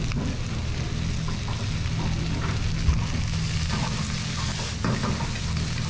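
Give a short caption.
Vegetables sizzling as they are stir-fried in a wok over a gas flame, with wooden chopsticks stirring them and clicking against the wok.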